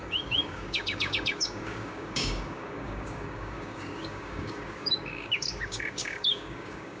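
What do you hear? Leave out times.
A small bird chirping: short high chirps.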